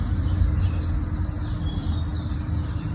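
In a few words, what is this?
room noise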